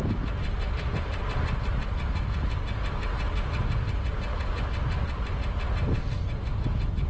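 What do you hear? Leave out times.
Loud, steady wind rumble on the camera microphone of a Stromer ST2 speed e-bike riding at about 45 km/h, with a few short knocks scattered through.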